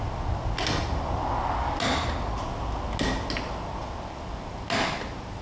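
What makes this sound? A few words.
test fixture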